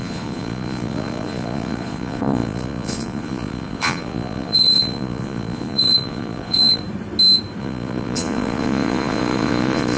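A metal kadai set down with a knock on an induction cooktop, then four short high beeps as the cooktop's touch buttons are pressed. About two seconds later the cooktop starts heating with a hum that rises briefly and settles into a steady tone.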